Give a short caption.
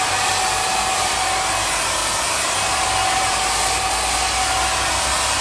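Parkside PFS 450 B1 HVLP electric paint sprayer running steadily while spraying paint onto a wall: the 450 W turbine blower's airy rush with a steady whine above it.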